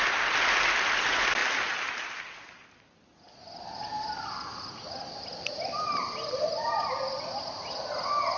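Audience applause for about three seconds, fading out. Then a rainforest recording: a steady high cicada buzz under repeated rising and falling whooping calls of gibbons.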